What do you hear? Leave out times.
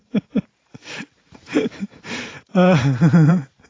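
A man laughing.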